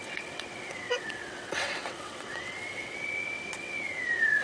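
A faint distant siren wailing: a tone that rises quickly, holds, then falls slowly, twice over. Light clicks of small plastic paint cups being handled.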